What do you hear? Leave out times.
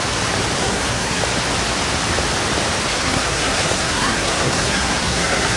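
Steady rain, an even hiss that grows slowly louder.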